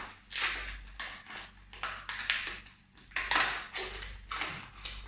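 Brown paper wrapping crinkling and tearing as a small package is unwrapped by hand, in a quick, uneven series of rustling bursts.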